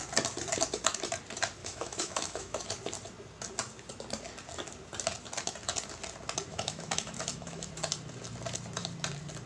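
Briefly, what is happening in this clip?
Wire balloon whisk stirring cookie dough in a stainless steel bowl: rapid, irregular clicking and scraping of the wires against the metal as flour is worked into the creamed butter mixture.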